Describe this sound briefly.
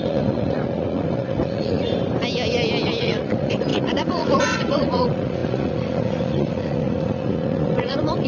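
Motorcycle engine running steadily while riding along at road speed, mixed with a dense low rumble of wind noise.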